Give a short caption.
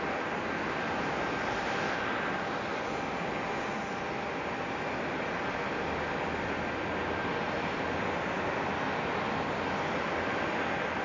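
Turbofan engines of an Embraer E170 jet landing and rolling out on the runway: a steady rushing noise with a faint high whine on top.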